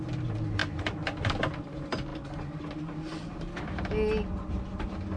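Irregular clicks and knocks of a sailboat's gear under way, over a low hum that comes and goes, with one short squeak about four seconds in.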